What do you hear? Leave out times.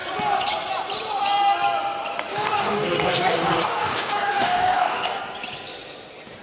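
A basketball bouncing on an indoor court during play, with the sharp strikes of dribbling, under voices that carry on almost throughout in the echoing hall.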